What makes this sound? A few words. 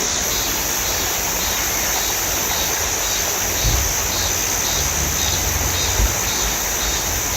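cicadas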